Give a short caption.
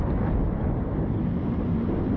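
Wind rumbling on the microphone aboard a sailing catamaran under way, over the wash of water.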